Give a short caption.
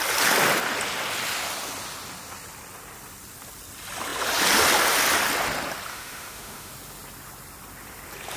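Sea waves washing onto a shore.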